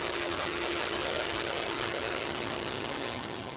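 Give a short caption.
Outlaw 4x4 pulling truck's engine running hard at full throttle as it drags a weight-transfer sled.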